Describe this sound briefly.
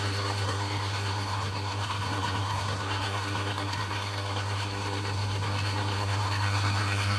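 Myford 7-inch metalworking lathe running with its chuck spinning: a steady motor hum with the whir of the drive.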